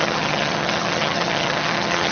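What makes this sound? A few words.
motorcycle engine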